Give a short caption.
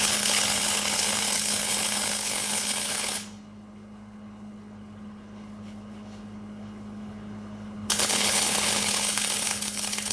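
Wire-feed welder arc crackling and sizzling as nickel 55 wire is laid on a preheated cast-iron Dana 60 differential housing.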